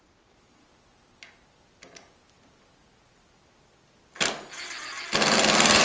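Cordless drill boring into a wooden beam: a sharp start about four seconds in, a short lighter run, then about a second of loud steady drilling that stops near the end.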